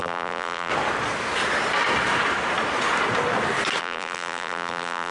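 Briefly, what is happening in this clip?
Ice hockey rink noise: a steady hiss of play and crowd.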